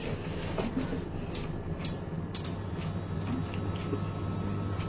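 Induction hob with a pot of butter melting on it: a few sharp clicks about half a second apart, then a faint, steady high-pitched whine that starts suddenly about two and a half seconds in and holds.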